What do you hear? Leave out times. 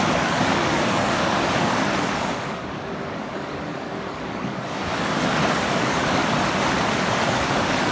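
Swollen, muddy river in flood after rain, its fast water rushing and churning over rocks in a steady noisy rush.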